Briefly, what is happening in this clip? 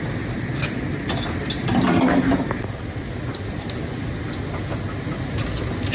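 Tater tots frying in a skillet of oil, a quiet sizzle with light clicks of metal tongs.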